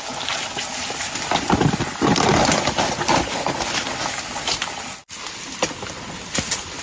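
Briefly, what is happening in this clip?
Clatter and knocks of cookware being handled and set onto a pot over a wood fire, among scattered small clicks and crackles.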